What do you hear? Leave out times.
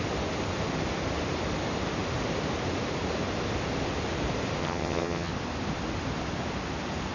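Steady rain falling on a tent, heard from inside as an even hiss with no let-up.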